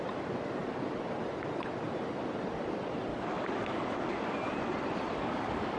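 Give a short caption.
Steady rush of running water.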